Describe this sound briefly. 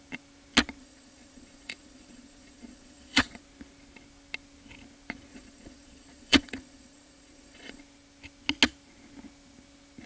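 Sharp cracks and clicks as a rose seed's hard shell is squeezed in the jaws of pliers.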